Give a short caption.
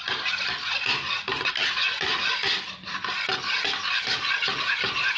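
A spoon stirring yogurt and turmeric powder in a bowl.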